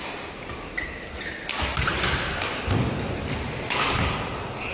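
Badminton rally: sharp racket hits on the shuttlecock, the two loudest about two seconds apart, with short shoe squeaks and thuds of footwork on the court.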